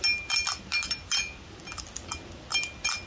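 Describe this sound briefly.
Wooden toothpicks fixed to gloved fingertips tapping a large glass beer stein.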